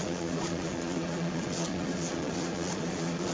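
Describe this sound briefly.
Wide bristle brush scrubbing glaze across a stretched canvas in soft, irregular swishes, over a steady low electrical hum.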